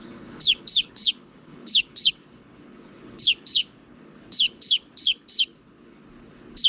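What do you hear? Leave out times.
A downy chick peeping loudly close to the microphone: short, high peeps that fall steeply in pitch, in quick runs of two to four, about sixteen in all.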